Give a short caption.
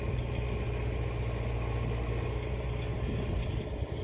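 Heavy diesel engine of a working vehicle running steadily.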